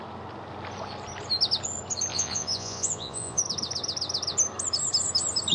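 A small songbird singing: quick runs of high, downward-sweeping chirps starting about one and a half seconds in, over a steady background hiss.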